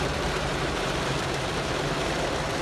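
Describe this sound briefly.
Steady rain on a moving car's roof and windows, with the car's engine and road noise underneath, heard from inside the cabin.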